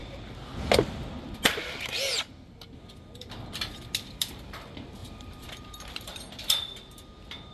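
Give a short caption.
Construction site work on steel scaffolding: scattered metal clinks and knocks.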